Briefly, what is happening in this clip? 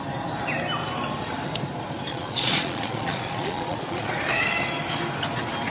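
A steady, high-pitched insect drone.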